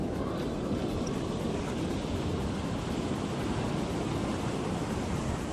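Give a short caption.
Wind buffeting the microphone over surf breaking and washing up the beach, a steady even noise heaviest in the low end.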